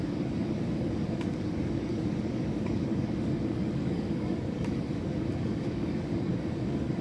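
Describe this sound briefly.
Steady cabin noise of an Airbus A320-214 on final approach: an unbroken low rumble of engines and airflow.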